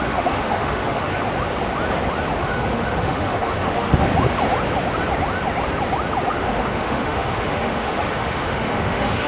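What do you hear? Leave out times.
Freight train running across a steel truss bridge: a steady rumble with a high whine and rapid, repeated squeaks.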